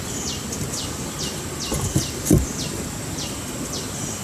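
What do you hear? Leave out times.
Peeled wooden logs knocking against one another as they are set into a log wall: scattered single knocks.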